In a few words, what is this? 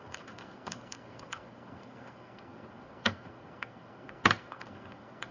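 electric screwdriver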